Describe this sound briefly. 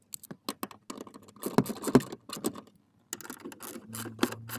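Socket ratchet wrench clicking in quick runs with short pauses as it loosens the bolts holding a car seat's rails to the floor.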